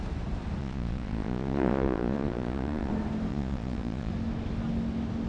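Outdoor city ambience: a steady low rumble with wind buffeting the microphone. There is a brief louder swell about two seconds in, and a steady low hum starts about a second later.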